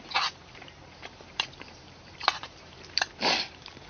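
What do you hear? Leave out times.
A person eating black-bean instant noodles with chopsticks from a metal bowl: wet chewing and slurping, with small clicks of the chopsticks against the bowl.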